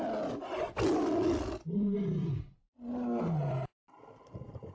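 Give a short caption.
Birds chirping with a few sharp clicks.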